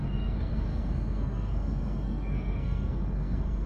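Passenger train rolling slowly through a station, heard from inside the carriage: a steady low rumble with a few faint, short high squeals, the strongest a little past halfway.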